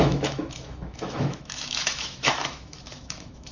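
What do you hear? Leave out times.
Cardboard box of hockey card packs being opened and its foil packs handled and stacked, with many short crinkles, rustles and clicks of wrapper and card stock.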